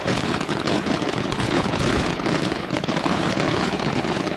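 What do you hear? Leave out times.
Aerial firework shells bursting so fast they merge into one deep, steady rumble, with sharper reports scattered through it. It is a dense closing barrage with no pauses.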